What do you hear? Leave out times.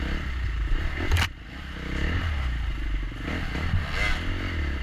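Onboard sound of a dirt bike ridden along a rough wooded enduro trail: the engine running under changing throttle, with clattering and scraping from the bike over roots and rocks and a few sharp knocks.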